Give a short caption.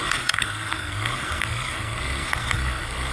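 Ski-Doo XRS snowmobile's 800 E-TEC two-stroke twin running at low throttle with scattered sharp clicks.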